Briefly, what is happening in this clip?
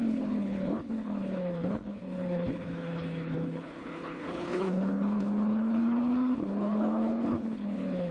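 Audi R8 V10 GT's 5.2-litre V10 under hard acceleration on a racetrack, the revs climbing steeply and dropping sharply at each upshift, over and over. It lifts off briefly a few times, and sharp cracks sound at some of the gear changes.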